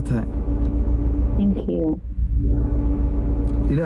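Steady low rumble of a car, heard inside its cabin through a phone's microphone, with a steady hum above it. A voice is heard briefly at the start and again about halfway through.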